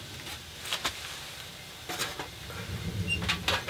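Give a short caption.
Metal clanks and knocks from a small sheet-metal wood stove as its firebox door is opened to add a log.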